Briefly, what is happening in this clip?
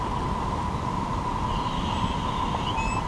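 Steady rush of river current flowing past an inflatable raft on a shallow, rocky rapid.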